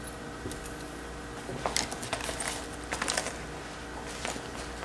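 Small items being handled and shifted on a tabletop: light clicks, taps and rustles in a few short clusters, starting about two seconds in.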